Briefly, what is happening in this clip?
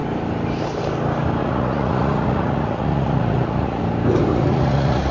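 A steady low machine hum with wind rumbling on the microphone.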